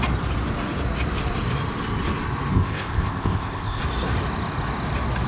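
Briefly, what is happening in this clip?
Steady low outdoor background rumble with faint scattered small clicks and rustles of leather-gloved hands handling and twisting electrical wires.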